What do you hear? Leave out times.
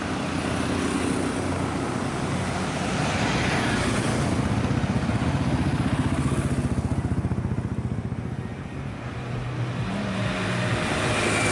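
Road traffic, mainly motorcycles, riding past with engines and tyres humming.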